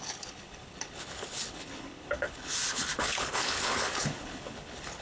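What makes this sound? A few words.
pliers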